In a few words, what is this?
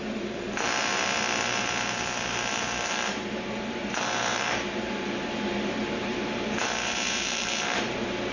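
TIG welder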